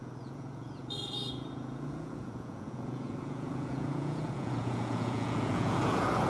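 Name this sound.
vehicle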